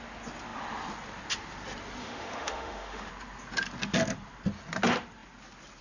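Wooden boards of a homemade plywood chip box knocking and bumping as its door is swung shut, with rustling handling noise first and then a quick run of sharp wooden knocks in the second half, the loudest near the end.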